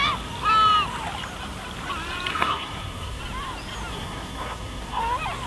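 Seagulls calling: many short, overlapping cries, the loudest about half a second in, over the steady low wash of the sea on a pebble beach.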